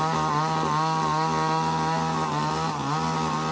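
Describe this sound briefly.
Two-stroke chainsaw running continuously while cutting logs, its engine pitch repeatedly dropping and climbing back up.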